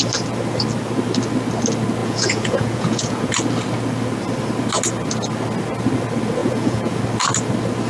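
A few faint computer mouse clicks over near-silent room tone, with the loudest clicks about five seconds in and again about seven and a half seconds in.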